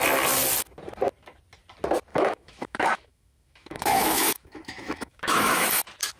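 Work on a car's engine bay as the stock air intake is removed: four short bursts of hissing noise, about half a second each, with scattered clicks and knocks of tools and parts between them.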